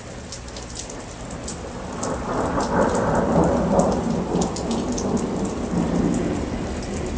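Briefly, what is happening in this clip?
Steady rain falling on pavement, with close drips ticking throughout.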